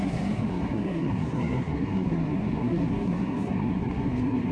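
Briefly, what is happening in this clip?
MAN Lion's City CNG bus running, heard from inside the cabin: a steady drone from its rear-mounted MAN E2876 natural-gas turbo engine, with a wavering whine.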